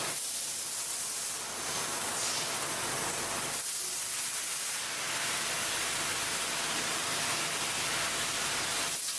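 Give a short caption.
CNC laser cutting head cutting a steel sheet for saw-blade blanks.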